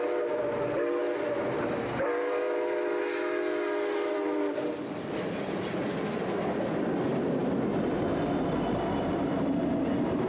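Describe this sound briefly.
Canadian Pacific 2816, an H1b Hudson 4-6-4 steam locomotive, approaching with a steadily rising rumble.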